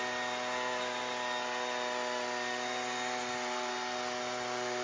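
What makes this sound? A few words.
leaf blower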